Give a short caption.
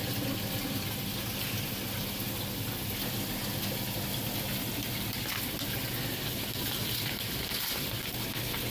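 Steady running and splashing water of a saltwater aquarium's circulation.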